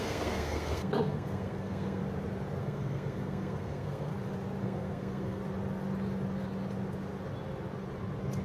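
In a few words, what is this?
air conditioner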